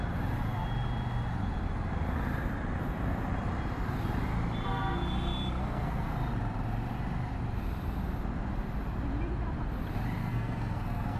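Riding a Bajaj Avenger 220 motorcycle in traffic: steady wind rush on the microphone over the running engine, with a vehicle horn sounding briefly about four and a half seconds in.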